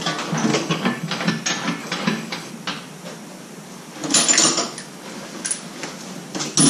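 Metal clinks and clanks of a plain, non-ratcheting wrench working bolts on a steel snow-plow mount: a run of light clicks, a short clatter about four seconds in, and one sharp clank, the loudest sound, near the end.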